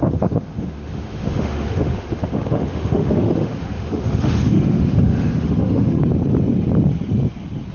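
International DT466 inline-six turbo diesel of a tandem-axle dump truck running as the truck drives a loop across a dirt lot, a continuous low rumble that rises and falls unevenly.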